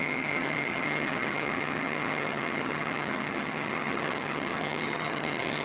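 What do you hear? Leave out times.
Potato-processing line machinery running with a steady mechanical noise.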